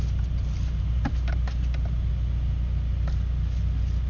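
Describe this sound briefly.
An engine idling with a steady low drone, under scattered rustles and light clatter of trash and debris being picked up from a truck cab floor.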